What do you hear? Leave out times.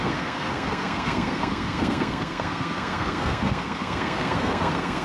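Dog sled pulled by a team of Siberian huskies moving over packed snow: a steady rushing hiss of the runners and paws on the snow, mixed with wind on the microphone.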